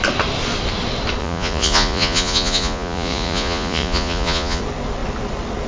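Typing on a computer keyboard: several short runs of keystrokes with pauses between, busiest around one and a half to two and a half seconds in.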